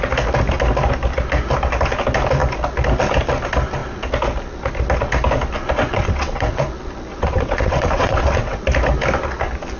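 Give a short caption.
Typing on a computer keyboard: irregular runs of key clicks, broken by short pauses.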